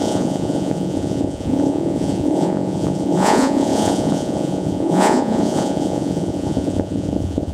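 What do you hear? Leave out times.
Chevrolet Corvette C6's 6.0-litre LS2 V8 blipped repeatedly from idle while parked: about a dozen quick revs, each climbing and falling back to idle.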